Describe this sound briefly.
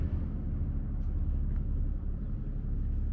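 Outdoor street ambience: a steady low rumble with no distinct events.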